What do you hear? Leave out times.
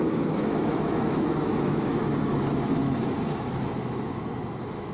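Double-deck passenger coaches of a departing SNCF electric push-pull train rolling past at close range: a steady heavy rumble of wheels on rail.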